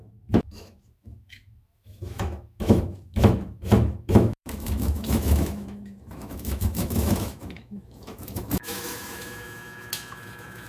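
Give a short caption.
Tap water running hard onto bean sprouts in a metal pot.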